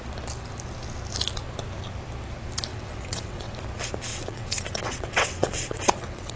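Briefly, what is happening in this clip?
Close-miked mouth sounds of someone eating bone-in chicken curry and rice by hand: chewing and biting, with scattered sharp clicks and smacks. A steady low hum runs underneath.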